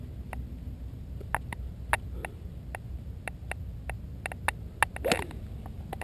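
Wind rumbling on the microphone with scattered small clicks. About five seconds in, a golf club swings and strikes the ball off the fairway turf.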